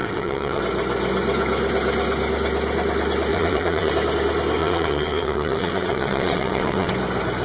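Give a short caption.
A 1985 Chevy K20 pickup's engine idling steadily while still cold from a 17-degree cold start, heard from inside the cab.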